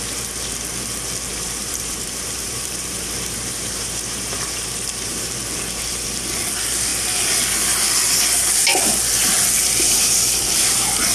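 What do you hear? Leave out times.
Chicken pieces and tomato paste frying in oil in a stainless steel pot.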